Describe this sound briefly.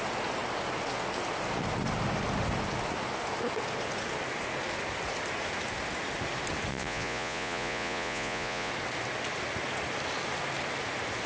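Moderate rain falling steadily, a constant even hiss of rain on roofs and surfaces.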